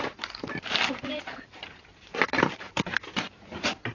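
Rustling and clattering of stored household items being handled and pulled out, with a string of short sharp knocks, a cluster of them around three seconds in.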